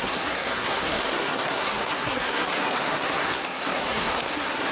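Small rocky creek running steadily over a little cascade of stones.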